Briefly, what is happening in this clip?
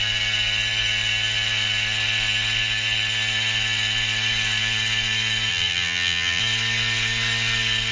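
Gas-powered ice auger with an 8-inch bit running at full throttle, steady under load as it bores through the ice.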